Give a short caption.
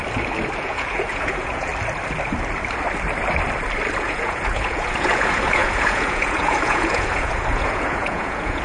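Steady wash of water and light wind around sailing luggers on the sea, with no distinct events.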